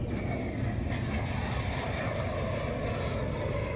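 Jet aircraft flying past low, its engine noise steady with a pitch that slowly falls.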